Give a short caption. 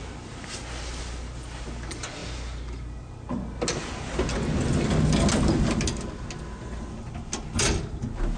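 Otis elevator car travelling, its machinery heard from inside the car as a steady low hum.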